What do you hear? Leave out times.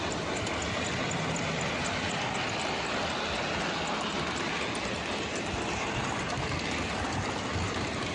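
Model trains running on a layout.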